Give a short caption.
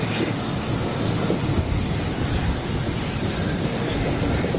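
LNER A4 Pacific steam locomotive 60009 working a passenger train past at speed.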